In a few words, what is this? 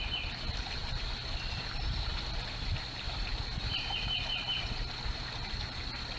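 songbird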